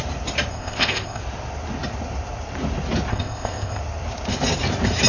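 Scattered knocks and clatter of equipment being handled in a cargo trailer, over a steady low rumble, with a quick run of sharper clicks and rattles near the end.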